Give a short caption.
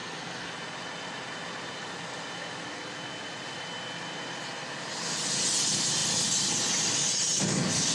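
Gas escaping under pressure from a leaking LPG cylinder and burning as a jet flame.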